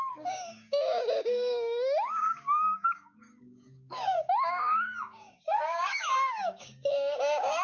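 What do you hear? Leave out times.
A toddler boy laughing and giggling in several high-pitched bouts, with short pauses between them.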